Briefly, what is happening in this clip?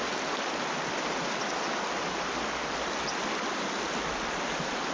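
Shallow mountain river running steadily over a rocky riffle, heard close to the water surface.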